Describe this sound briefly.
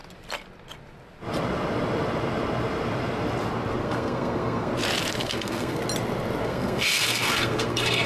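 Coal forge being lit: first a few light clicks and crackles of kindling.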